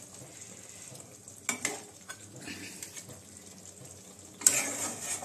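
Flat metal spatula scraping and knocking against a metal kadai as chicken curry with potatoes is stirred and cooked down, over a faint steady sizzle. There are a couple of sharp knocks about one and a half seconds in, and a louder scrape and clatter near the end.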